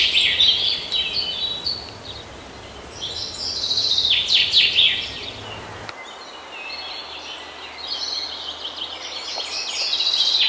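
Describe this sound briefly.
Birds singing.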